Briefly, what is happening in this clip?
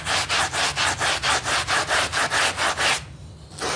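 A hand scrub brush scrubbing a wet, soapy shag rug in rapid, even back-and-forth strokes.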